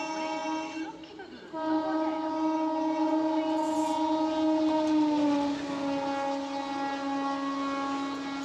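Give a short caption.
A WAP-4 electric locomotive's horn sounds in long blasts as an express passes at speed.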